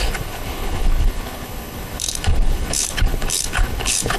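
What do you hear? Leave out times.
Ratchet wrench clicking as it is worked back and forth, tightening a 13 mm bolt on a motorcycle's front axle.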